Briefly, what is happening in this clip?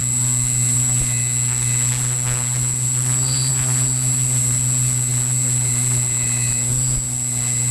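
Zion EX700 multicopter's electric motors and propellers humming, heard through the onboard camera's microphone.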